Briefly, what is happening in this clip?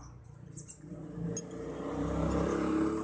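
A motor vehicle passes by.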